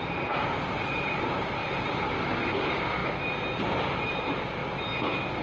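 Forklift engine running steadily while it manoeuvres, with a reversing alarm beeping on and off. About four sharp metallic clanks cut through it, the loudest about three and a half seconds in.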